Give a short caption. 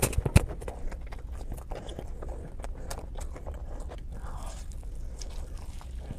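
Close-miked eating of a cheese-sauced fried chicken piece: crunchy bites into the crispy coating and wet chewing.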